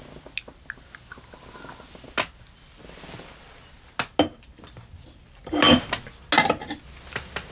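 Light clinks and knocks of a small metal communion cup being handled and set down after drinking. There are a few soft clicks, and the loudest knock comes about six seconds in, with another just after.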